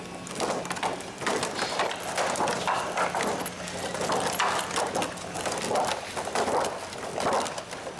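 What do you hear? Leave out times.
Irregular clattering knocks and thuds from a large crane rod puppet's wings and control rods being flapped and jabbed by puppeteers, over a steady low hum.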